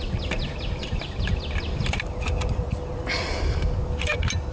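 Metal caulking gun being loaded with a tube of sealant by hand: a few sharp clicks and a short scrape as the tube is seated and the plunger rod is slid into place. High, rapidly repeated chirps from outdoor wildlife sound underneath.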